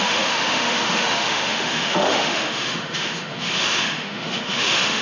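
FRC competition robot's electric drive motors and gearboxes running as it drives over carpet, a steady whirring hum with a sharp knock about two seconds in. From about three seconds on the motor noise comes in several short surges as the throttle is worked.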